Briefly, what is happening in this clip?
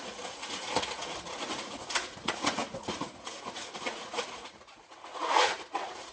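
Latex 350 modelling balloon being handled and twisted: the rubber rubs and squeaks in short bursts.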